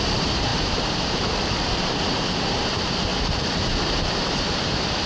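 Heavy rain driven by high wind in a thunderstorm: a steady rushing hiss with an uneven low rumble underneath.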